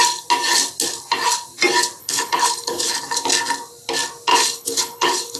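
Wooden spatula stirring and scraping urad dal and mustard seeds around a non-stick kadhai in a little oil, in quick strokes about three a second. The stirring stops near the end.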